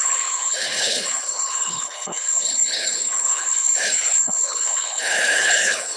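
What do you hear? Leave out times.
Cordless stick vacuum cleaner switching on and running with a high motor whine.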